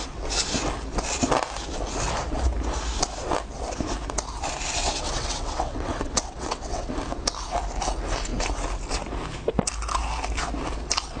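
Close-up crunching and biting of shaved ice, a dense run of crisp crackles, mixed with a metal spoon scraping and scooping through the icy flakes in the bowl.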